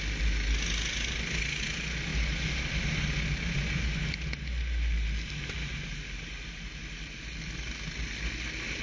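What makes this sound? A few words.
kart engine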